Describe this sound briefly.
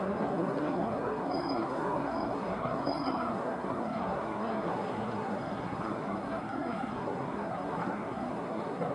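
Steady rushing background noise, with a few faint short high chirps.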